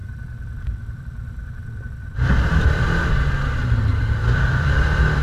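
Side-by-side UTV engine heard from on board: a quiet low idling rumble, then about two seconds in an abrupt change to the louder, steady running drone of the machine driving along the trail.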